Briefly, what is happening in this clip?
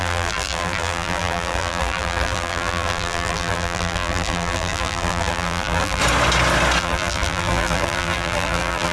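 Farm tractor's diesel engine running steadily under load as it pulls a disc harrow through the field.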